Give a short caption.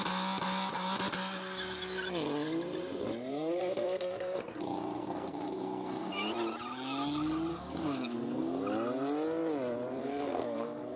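BMW M3 straight-six engines revving up and down again and again at a drag strip start line.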